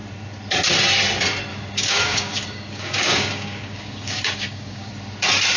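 Metal baking trays sliding onto the wire shelves of an electric oven: five separate scrapes and clanks, roughly one a second.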